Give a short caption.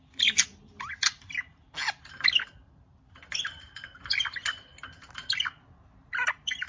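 Budgerigar chattering and warbling: quick runs of chirps, clicks and squawky notes in several bursts, with short pauses between them.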